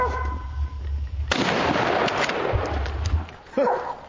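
Hunting dogs baying on a wild boar chase: a short falling yelp at the start and another near the end. Between them, a sudden loud rushing noise starts about one and a half seconds in and lasts about two seconds.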